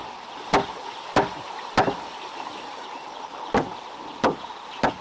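Hammer blows on the wooden house frame: seven sharp strikes about two-thirds of a second apart, with a pause of over a second after the fourth.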